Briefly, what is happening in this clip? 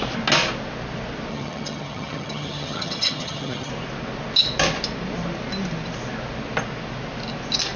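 Metal clinking and tapping as a chrome faucet escutcheon and faucet stem are handled against a stainless steel sink.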